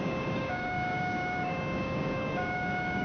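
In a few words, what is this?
level crossing alarm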